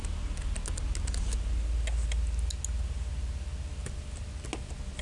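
Computer keyboard being typed on: a quick run of key clicks over the first two seconds, then a few scattered clicks, with one sharper click about four and a half seconds in, over a steady low hum.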